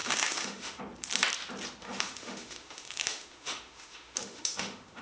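Homemade slime being kneaded and pressed flat against a tabletop by hand, giving an irregular string of sharp wet pops and clicks as trapped air bursts: the 'bubble pop' trick.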